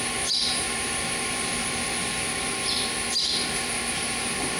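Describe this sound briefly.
House sparrows chirping.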